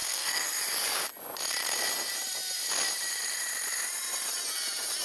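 Cordless angle grinder with a thin cutoff wheel cutting through 16-gauge sheet steel held in a vise: a steady high whine and hiss that dips briefly about a second in, then stops suddenly near the end.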